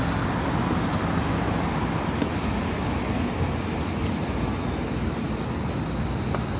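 Steady outdoor night ambience: a constant high insect drone over an even hiss, with a faint click about two and a half seconds in.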